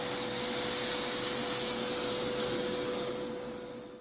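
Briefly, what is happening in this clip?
Hand-held power tool with a dry core bit drilling through a thin 3.5 mm Kerlite tile, its motor running at a steady pitch with a constant whine over the grinding noise.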